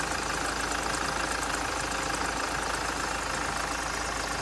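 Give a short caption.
Hyundai Terracan's 16-valve CRDi common-rail diesel engine idling steadily, heard close up in the open engine bay.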